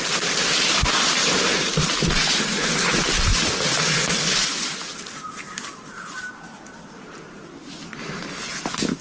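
Footsteps and rustling through forest undergrowth: crunching leaf litter, snapping twigs and vegetation brushing past, with a few knocks in the first half. It then goes much quieter after about five seconds, with one sharp click near the end.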